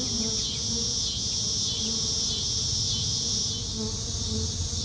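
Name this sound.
insect buzz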